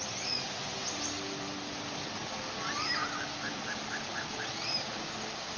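Small birds chirping and whistling over the steady rush of a mountain stream, with a quick trill of about seven repeated notes about three seconds in.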